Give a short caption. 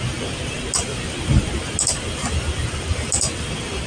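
Computer mouse button clicking, a scattered series of short, sharp clicks, several in quick pairs, over faint room tone.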